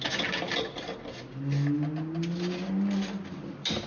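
Light clicks and taps of a brass slip joint nut and ABS drain pipe being handled and fitted under a sink, with one sharp click near the end. Through the middle, a low tone rises slowly in pitch for about two seconds.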